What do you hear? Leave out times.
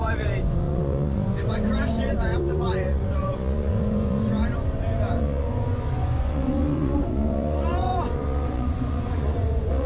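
Ferrari 458 Spider's 4.5-litre V8 heard from inside the cabin at track speed. It revs up through the gears and drops back again and again, over a heavy, steady rumble of road and wind noise.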